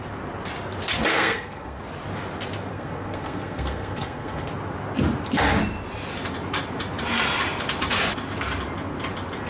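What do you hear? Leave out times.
Kitchen cooking-prep clatter: a series of sharp knocks and taps as cookware is set onto an electric hot pot and a knife strikes a plastic cutting board while cutting corn off the cob.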